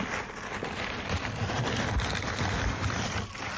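Packing paper and plastic wrap rustling and crinkling as a hand rummages through a cardboard box. It is a dense, continuous crackle of many small clicks.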